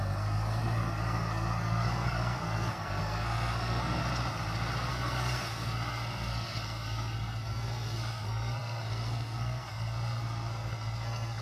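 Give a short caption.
A diesel tractor engine runs steadily under load while pulling a rotary implement through dry corn stalks.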